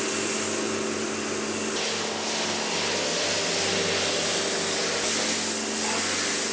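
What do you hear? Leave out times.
Pressure washer running, its pump motor humming under the hiss of the water jet as it rinses the inside of a stainless boil kettle after caustic cleaning.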